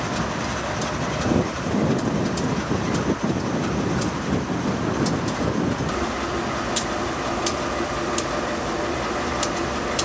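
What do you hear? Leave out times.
Freight train rolling past on the rails, with a dense rushing noise and a steady low hum.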